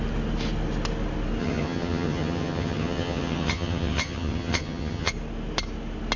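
Hammer strikes, sharp and evenly paced at about two a second, starting about three and a half seconds in, over the steady drone of an idling machine engine.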